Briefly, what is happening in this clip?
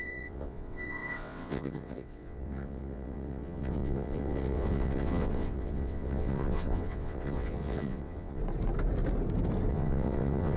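Mitsubishi Mirage engine heard from inside the cabin, driven hard on a grass course with revs rising and falling through gear changes, over the rumble of the car running on rough ground.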